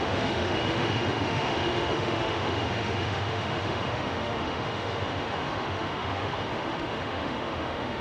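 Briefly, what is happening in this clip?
Norfolk Southern freight train of tank cars rolling past: a steady rumble of wheels on rail.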